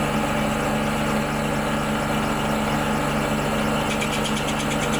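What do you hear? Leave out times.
Small benchtop metal lathe running under cut, its motor humming steadily while a carbide-insert tool turns a large steel workpiece.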